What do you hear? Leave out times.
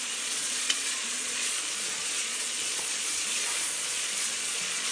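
Onions and red chilli paste sizzling as they fry in a stainless steel pressure cooker, stirred with a wooden spatula.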